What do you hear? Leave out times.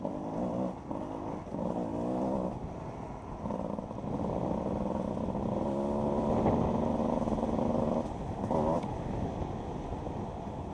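Enduro motorcycle engine revving up and down repeatedly, the pitch rising and falling with the throttle.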